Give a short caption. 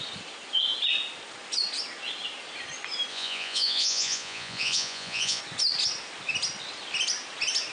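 Oriental magpie robin singing.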